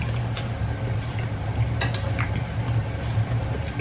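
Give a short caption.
Scattered light clicks and taps of people eating at a table, from spoons on plates and chewing, over a steady low hum.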